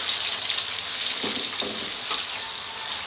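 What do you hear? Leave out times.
Isan fermented pork sausages deep-frying in a wok of hot oil: a steady sizzle with scattered pops and crackles.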